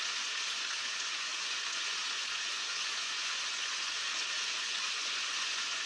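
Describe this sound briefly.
Floodwater rushing and churning through a swollen creek, a steady rushing noise.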